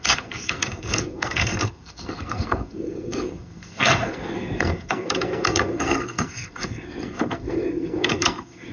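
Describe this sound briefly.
Fingers threading a small screw and seating an aluminium flip-up sight on a shotgun's top rail: scattered small clicks, taps and scratches of metal parts.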